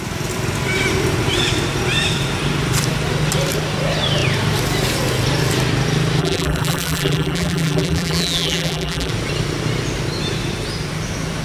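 Outdoor ambience fading in, a steady low hum with a few short, high, downward-sliding chirps scattered through it.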